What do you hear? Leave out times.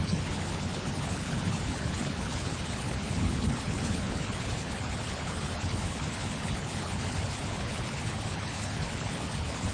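Thunderstorm.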